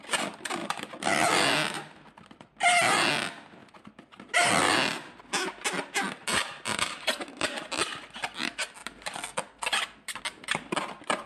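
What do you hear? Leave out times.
Hands squeezing and kneading a latex balloon filled with slime, giving irregular squelching and rubbing sounds of the stretched rubber and its contents.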